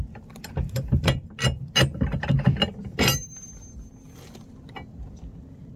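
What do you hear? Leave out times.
Steel ball mount shank being worked into a Stealth EcoHitch receiver hitch: metal-on-metal clicking, scraping and clanking.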